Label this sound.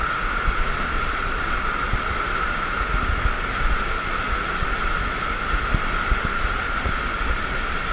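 river rapid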